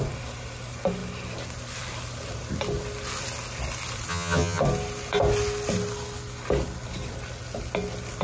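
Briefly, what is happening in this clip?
Wooden spatula stirring browned ground meat and vegetables in an enameled cast-iron pot, with irregular scrapes and knocks against the pot, some with a short ring, over the sizzle of frying.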